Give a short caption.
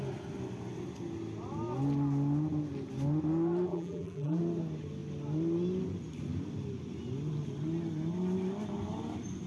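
Engine of a modified off-road vehicle running.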